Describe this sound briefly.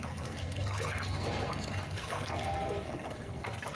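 Cow slurping watery feed mash from a large metal tub while a hand stirs through it.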